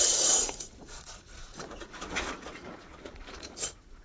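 Self-tacking jib gear of a sailing yacht during a tack: a loud rush of noise over the first half second or so, then scattered clicks, rattles and rustling as the sheet block and car work along the deck track and the sail comes across.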